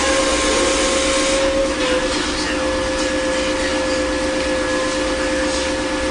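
Steady whine with a lower hum over a low rumble, heard inside a JR East 719 series electric train: the 'jet sound' the series is known for. The whine's pitch dips slightly about two seconds in.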